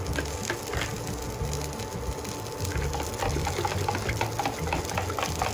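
Cabbage, bacon and sausage frying in a pan on an induction cooktop: a steady sizzle over a faint steady whine, with sharp crackles and clicks coming more and more often from about halfway through.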